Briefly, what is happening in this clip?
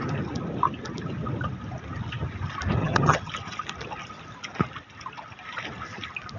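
Sea water splashing and lapping around the boat and net, with a low rumbling noise of wind on the microphone.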